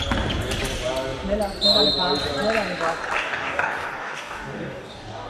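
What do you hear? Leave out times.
A handball bouncing on the wooden floor of a sports hall as players dribble and pass, with repeated knocks that ring in the hall.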